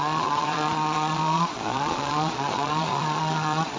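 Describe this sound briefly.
Homemade circular saw bench ripping teak, its motor running steadily while the pitch dips again and again as the blade takes the wood.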